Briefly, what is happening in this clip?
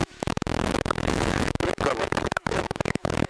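Cabin noise of a single-engine propeller airplane in flight: the engine and propeller make a steady, dense roar, broken by frequent brief dropouts and crackles.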